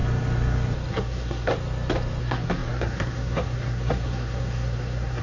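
Low steady hum of aquarium equipment, with a run of about ten sharp clicks in the middle and one more near the end.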